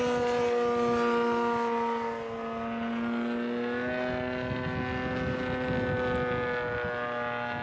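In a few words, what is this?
model airplane engine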